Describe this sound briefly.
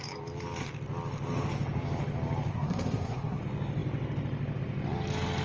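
Gas string trimmer engine running while cutting grass.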